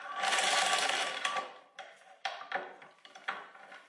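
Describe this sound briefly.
Electric drill spinning an old engine's crankshaft through a socket as a makeshift starter motor, in three short whining bursts, with the engine turning over but not firing: it has little compression. After the bursts come scattered clicks and knocks as the drill and socket are refitted.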